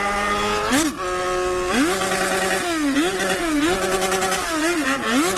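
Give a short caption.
Yamaha XJ6's inline-four engine being ridden hard and revved up and down. The pitch holds for a moment.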